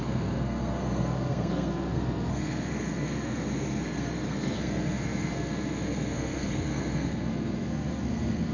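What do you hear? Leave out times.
A steady engine drone with a low hum, running at an even speed.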